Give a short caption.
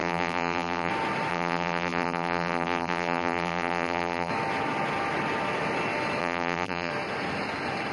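Homag KL 26 Optimat double-sided edgebanding machine running.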